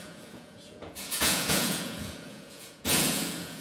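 Metal wire cage being banged into place by hand: two bursts of rattling metal, the second starting with a sharp knock about three seconds in.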